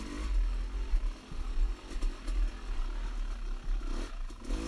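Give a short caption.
Dirt bike engine revving up and down over and over as it is ridden along a rough trail.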